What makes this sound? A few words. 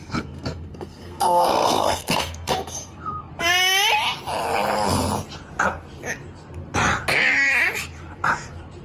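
baby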